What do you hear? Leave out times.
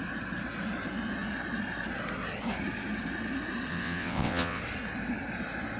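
Butane micro torch flame hissing steadily while it shrinks heat-shrink tubing over soldered wire joints.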